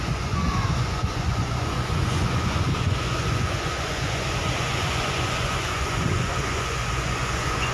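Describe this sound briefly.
Passenger ship's engines running steadily under way: a constant low rumble with a steady thin whine above it, over a rush of wind and churning water.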